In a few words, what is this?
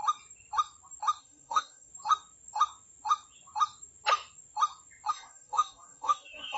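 waterhen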